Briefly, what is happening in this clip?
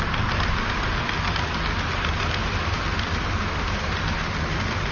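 HO-scale model trains rolling past on sectional track: a dense, steady clatter of small wheels over the rails and rail joints, from a red KiHa 40 railcar set and a long string of green tank cars.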